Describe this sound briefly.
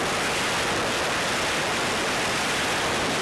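F/A-18 twin jet engines whining at idle.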